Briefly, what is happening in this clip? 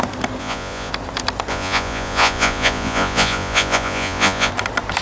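Camera and stand being handled and adjusted.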